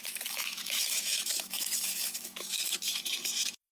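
Small cardboard box being opened by hand, with the packaging rustling and crinkling in quick, irregular clicks and scrapes. It stops abruptly near the end.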